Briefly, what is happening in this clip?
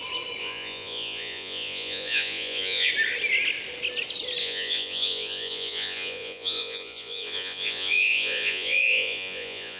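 Chorus of songbirds chirping and trilling, many quick overlapping calls throughout.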